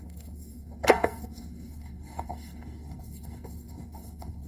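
Hand screwdriver turning small screws into a plastic motorcycle mirror housing: faint scraping and ticking, with a sharp double click about a second in.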